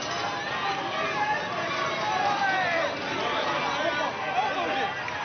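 Stadium crowd: many voices shouting and chattering over one another.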